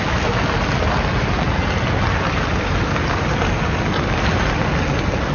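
Steady outdoor background noise, an even hum with no distinct events.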